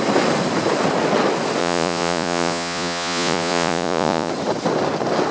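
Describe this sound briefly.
Storm-whipped lake waves breaking and splashing against a quay wall and jetty, with strong storm wind gusting over the microphone.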